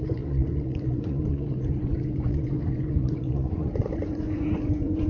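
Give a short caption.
Boat motor running steadily under a low rumble.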